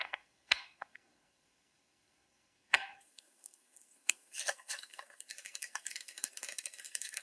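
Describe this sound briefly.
Dense, light clicking and scraping of small bolts and screws being fitted by hand into 3D-printed plastic cable guides on a blast gate.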